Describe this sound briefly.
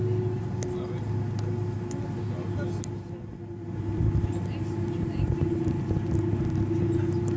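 Cabin sound of an Airbus A330-203 taxiing, its General Electric CF6 engines at idle: a steady low hum under a held whine, with a few short thumps.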